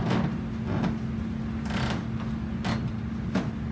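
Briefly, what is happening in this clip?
A few short scrapes and rustles from someone moving about and handling things, over a steady low hum of room equipment.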